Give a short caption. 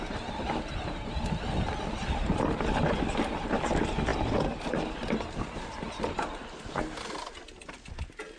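Mountain bike tyres crunching and knocking over rocky trail ground.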